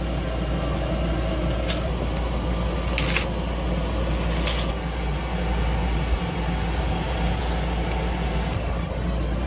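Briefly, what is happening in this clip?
A steady low rumble runs throughout, with a handful of short sharp clicks and clinks of utensils against the metal pan and cup.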